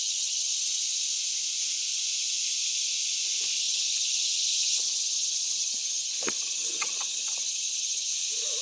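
Steady high-pitched insect chorus droning in summer woods, with a few faint knocks and rustles about six and seven seconds in.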